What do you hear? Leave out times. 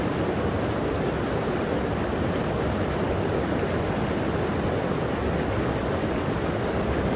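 A creek's water flowing in a steady, unbroken rush.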